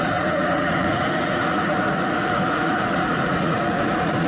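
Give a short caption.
Handheld hair dryer running steadily on a wig, a constant rush of air with a faint steady motor tone, blowing hair as it is brushed.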